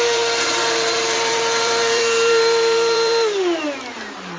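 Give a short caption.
Bagless upright vacuum cleaner running with a steady high motor whine as it is pushed over a shag rug.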